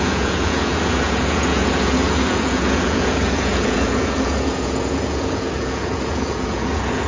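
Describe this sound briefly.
Kubota ER470 Dynamax Revo combine harvester running while it cuts rice.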